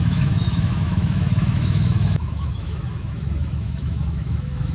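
A steady low rumble with faint, short, high-pitched bird chirps over it. The rumble drops in level about two seconds in, and the chirps come more often after that.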